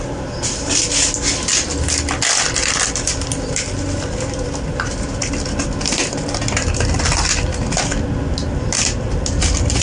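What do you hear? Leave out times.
Thin plastic bag crinkling in irregular crackly spells as it is handled and shaken out over a pot of rice.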